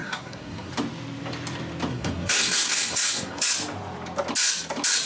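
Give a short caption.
Compressed-air blow gun firing short blasts of air into the carburetor's low-speed circuit passage to blow out a blockage.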